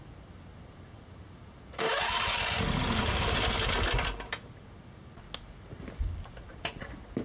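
Electric starter cranking a 614 cc V-twin petrol engine for about two seconds: a loud burst as it engages, then a steadier, quieter cranking that stops without the engine running on. A few light clicks follow.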